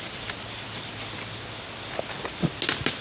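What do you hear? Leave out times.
Steady high-pitched chirring of crickets and other insects in the woods.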